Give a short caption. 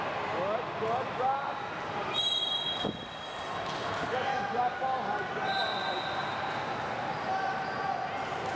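Basketball game sound in a large gym: a ball dribbled and bouncing on the court over a steady din of player and spectator voices.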